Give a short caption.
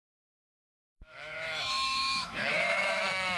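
Sheep bleating: two loud, wavering baas back to back.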